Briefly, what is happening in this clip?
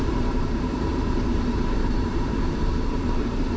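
Steady low rumble of heavy diesel trucks, heard from inside a truck cab, as a road train moves past.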